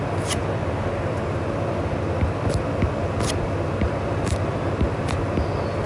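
Stylus tip tapping on a tablet's glass screen while handwriting numbers: about seven light, sharp ticks at irregular intervals over a steady faint background hiss.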